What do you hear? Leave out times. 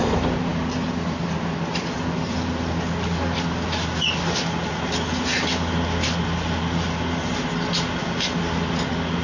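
Enoshima Electric Railway 1000-series railcar standing at a station platform, its onboard equipment giving a steady low hum, with scattered clicks.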